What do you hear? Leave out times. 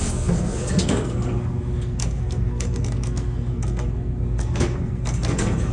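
Montgomery traction elevator.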